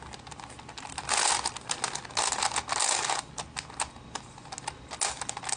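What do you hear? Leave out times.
A 4x4 Rubik's cube being turned by hand: irregular runs of quick plastic clicks and clacks as its layers are twisted, in bursts with short pauses between.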